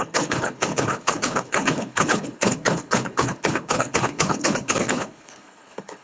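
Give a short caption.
Homemade spring-loaded plunger chopper built from a pickle jar, pumped rapidly by hand to chop green chillies.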